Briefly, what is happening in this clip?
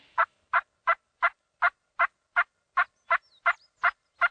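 Wild turkey yelping.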